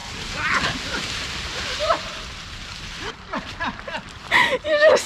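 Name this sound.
footsteps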